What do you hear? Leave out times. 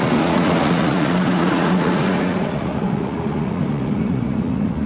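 DB Regio double-deck regional train rolling past along the platform.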